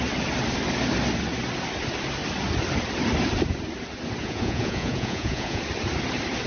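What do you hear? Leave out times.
Heavy monsoon rain pouring steadily, with strong gusts of wind buffeting the microphone in low, uneven rumbles.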